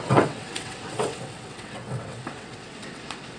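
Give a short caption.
Chicken pieces roasting over a gas burner's open flame: a steady sizzle and hiss with scattered sharp pops and crackles.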